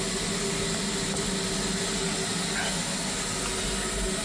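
A steady low mechanical hum under a background hiss, unchanging throughout.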